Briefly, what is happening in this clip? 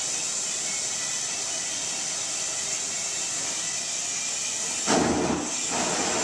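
Gas torch flame hissing steadily as it heats a bronze sculpture for a hot patina.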